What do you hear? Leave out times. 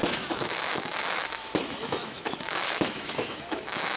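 Fireworks display.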